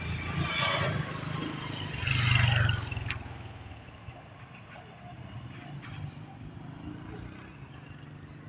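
Motor vehicles passing on a street: two engine-and-tyre surges with a low hum about a half and two and a half seconds in, the second the loudest, then a quieter street background. A single sharp click just after the louder surge.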